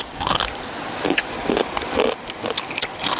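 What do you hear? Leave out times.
Close-up eating sounds.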